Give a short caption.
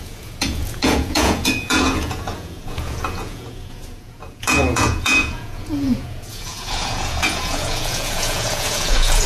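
Dudhauri, pieces of rice-and-milk dough, deep-frying in hot oil in a metal kadhai.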